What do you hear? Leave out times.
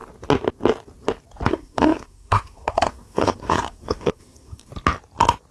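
Close-miked biting and chewing of a crunchy food.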